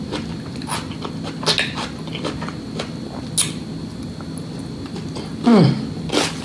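A person chewing and biting food, with scattered wet mouth clicks. About five and a half seconds in comes a brief hummed vocal sound that falls in pitch.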